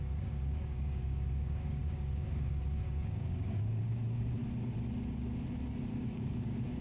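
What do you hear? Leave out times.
The V8 engine of a V8-swapped Mazda Miata running, its speed stepping up from idle to a higher held speed and back down several times.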